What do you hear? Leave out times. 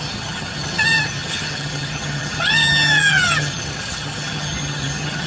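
A kitten meowing repeatedly, about nine high-pitched meows that each rise and fall in pitch, while fleas are picked from its fur.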